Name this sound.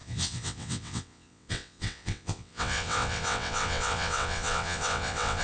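cheese grater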